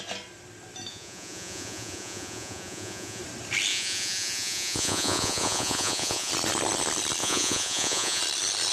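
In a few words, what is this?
angle grinder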